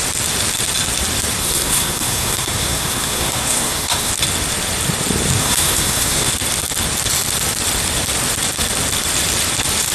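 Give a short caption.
Frozen nori-wrapped karaage patties sizzling faintly on an electric hot plate, with scattered small pops and crackles of spitting oil and a few louder pops.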